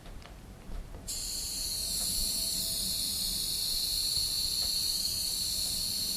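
Unlit butane torch lighter releasing gas: a steady high hiss that switches on abruptly about a second in as the valve is opened, and keeps going.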